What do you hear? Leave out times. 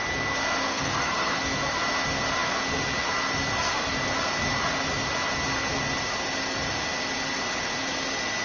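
CNC foam milling machine's high-speed spindle cutting a block of EPS foam: a steady, high-pitched whine over an even rushing noise.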